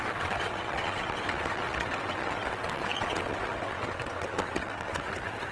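Model train cars rolling past on the track: a steady rattling rush with many small clicks from the wheels running over the rails and joints.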